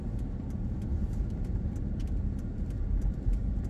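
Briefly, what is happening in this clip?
Car driving along a paved highway, heard from inside the cabin: a steady low rumble of tyre and engine noise.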